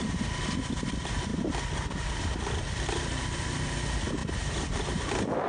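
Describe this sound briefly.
Motorcycle engine running at a steady pace while riding, under heavy wind buffeting on the microphone.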